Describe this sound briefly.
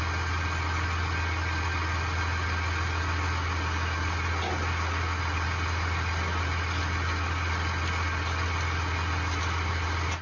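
A vehicle engine running with a steady low drone.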